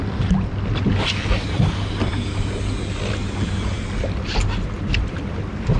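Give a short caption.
Boat's outboard motor running steadily at a low, even pitch, with a few short knocks and wind over the water.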